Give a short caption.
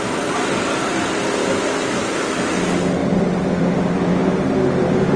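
Sauber Mercedes C11's 5.0-litre twin-turbo V8 idling steadily in the garage.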